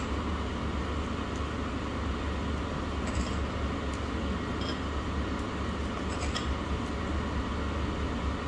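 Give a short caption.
Scattered light clinks of tableware and cutlery against dishes, about eight over the stretch, over a steady low hum of room noise.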